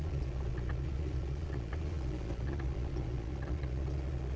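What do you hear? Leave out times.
Steady low rumble of a car driving on a rain-soaked road, heard from inside the cabin: engine and tyres on wet tarmac.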